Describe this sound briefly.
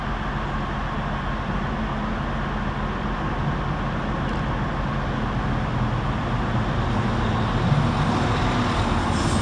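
Northern Class 195 Civity diesel multiple unit running into the station, its engines getting louder as it draws alongside.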